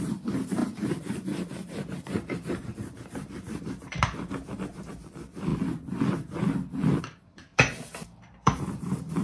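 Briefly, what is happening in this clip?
Small hand brayer rolled back and forth over an inked linocut block: a fast, repeated rubbing that breaks off abruptly a few times.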